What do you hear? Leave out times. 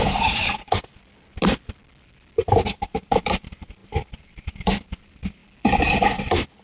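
Handling noise on a phone's microphone while it is carried: short bursts of rubbing and scraping with several sharp knocks between them, broken by silent gaps.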